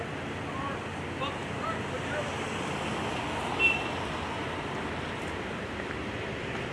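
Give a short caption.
1954 Canadian Car-Brill T48A electric trolley bus driving slowly past, a steady low hum with road noise.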